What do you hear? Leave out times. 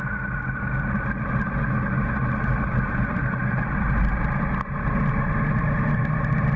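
Motorcycle engine running under way, heard from a bike-mounted camera with wind rush on the microphone.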